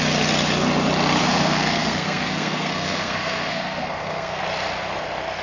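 An engine running with a steady low hum, loudest early on and slowly fading.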